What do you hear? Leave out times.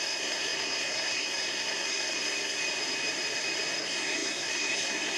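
Jet engine of the X-59, a General Electric F414 turbofan, running steadily with the aircraft standing still: an even rushing hiss with a high whine held at one pitch.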